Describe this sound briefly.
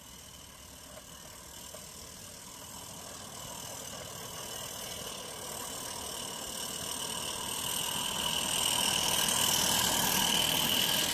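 Regner Vincent live-steam garden-railway locomotive running with a goods train.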